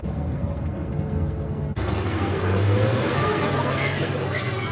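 Steady low rumble of a bus's engine and road noise heard inside the moving bus. About two seconds in it cuts to a busier bus interior with a different hum and a few faint high chirps.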